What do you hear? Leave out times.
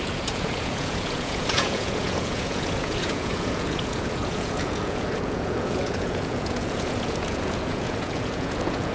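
Steady rushing noise of a city street in falling snow.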